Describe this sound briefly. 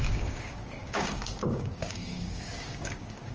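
Irregular clicks, knocks and crunching of someone moving about in a small, bare room, with handling noise on the handheld camera.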